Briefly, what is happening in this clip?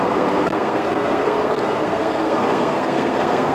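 Car engine and tyre/road noise heard inside the cabin during hard track driving.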